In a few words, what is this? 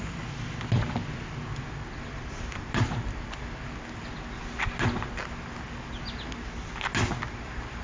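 sledgehammer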